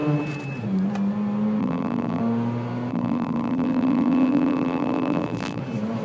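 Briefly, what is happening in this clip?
Mazda RX-8's twin-rotor rotary engine at full throttle, heard from inside the cabin.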